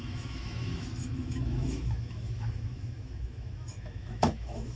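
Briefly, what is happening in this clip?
Handling noise from a scale's hollow height-measuring rod as a cable is pulled through it.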